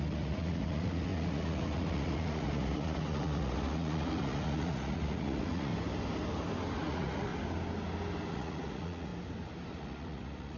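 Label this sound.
diesel train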